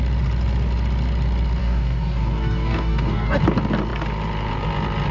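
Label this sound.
boat engine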